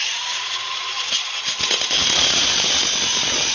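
DeWalt 18V cordless angle grinder starting up with a brief rising whine, then its disc catching on and cutting through the golf cart A-arm's steel shock mount, chattering at first and then grinding steadily and loudly.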